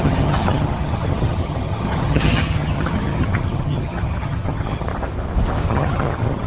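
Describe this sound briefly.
Wind buffeting a phone microphone over the steady rumble and hiss of a self-service car wash bay, with a few short knocks and scrapes.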